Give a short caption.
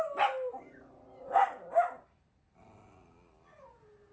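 Dogs barking and howling: about a dozen short, sharp barks spread through.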